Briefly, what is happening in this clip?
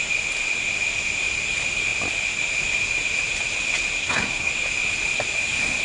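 Steady high-pitched drone of an insect chorus.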